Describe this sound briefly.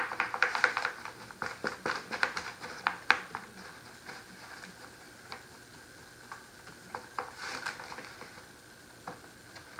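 Adhesive vinyl sheet crinkling and crackling as it is handled and pressed onto a board.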